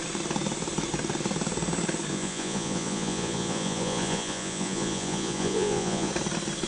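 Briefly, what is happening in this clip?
Electric stand mixer running steadily, its twin beaters whipping aquafaba (chickpea water) into stiff meringue-like fluff as guar gum is added.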